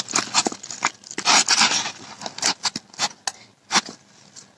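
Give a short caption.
Hands pressing and working loose, crumbly potting soil around planted horsetail stems: faint, irregular crunching and scraping strokes with short pauses between them.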